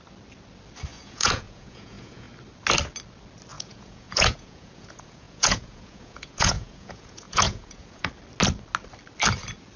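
Fingers poking into glossy green slime topped with sprinkles. Each poke traps and bursts air, making a short, sharp wet pop or click. The pops come about once a second, nine or so in all.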